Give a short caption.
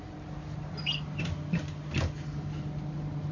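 Queensland Rail IMU electric multiple unit heard from inside the carriage while running: a steady low hum over rail noise.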